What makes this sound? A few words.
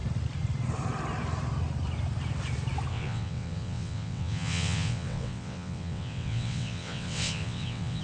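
water splashing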